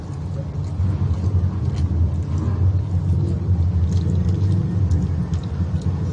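A man chewing and picking at crispy fried chicken, with faint crunches and clicks, over a steady low rumble that grows louder about a second in.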